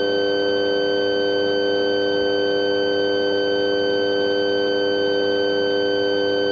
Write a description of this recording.
lo-fi sound of a tiny emergency speaker in the elevator. the buzz is not audible for a regular occupant of the elevator. one has to be curious and put their ear close to the speaker in order to listen to the sound and find out about its properties.